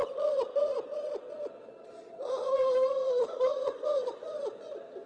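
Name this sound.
mourners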